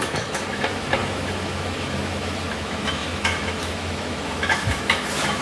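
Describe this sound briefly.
Scattered light metallic clicks and taps from a screwdriver and small metal parts as the blade guard of a cut-off saw is screwed on by hand, over a steady low hum.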